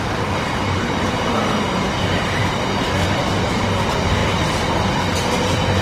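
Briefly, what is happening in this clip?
Container freight train passing close by, its wagon wheels running steadily on the rails.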